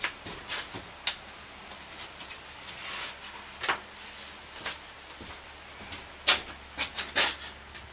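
Boot footsteps and scattered knocks on a travel trailer's stripped floor, with a short scrape about three seconds in as old linoleum is picked at. The sharpest knock comes a little past halfway.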